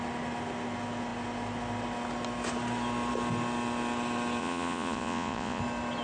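Loud, steady electrical buzz in a Volvo 740 with freshly cut-down wiring, coming on suddenly when the power is switched on, with a second higher tone joining about two seconds in. The source is unknown; it seems to come from near the glove box and may be the HVAC blower fan.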